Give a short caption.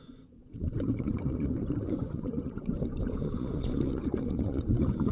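A scuba diver's own breathing through the regulator, heard from a waterproof camera case on the mask strap.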